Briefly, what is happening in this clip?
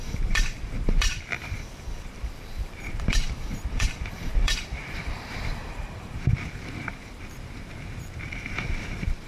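Short-handled sledge hammer driving a stake into the ground.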